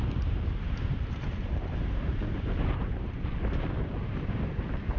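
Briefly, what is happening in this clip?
Steady wind rumble on a handlebar- or helmet-mounted action camera's microphone while cycling, mixed with road traffic.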